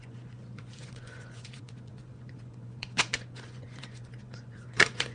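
Tarot cards being handled quietly, with two short sharp card snaps about two and a half and four and a half seconds in, over a faint steady low hum.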